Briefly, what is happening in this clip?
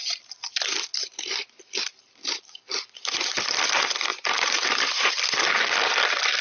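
Close-up crunching and chewing of Doritos tortilla chips, with the foil chip bag crinkling as a hand reaches into it. Short sharp crunches come in quick runs, broken by several longer stretches of steady rustling.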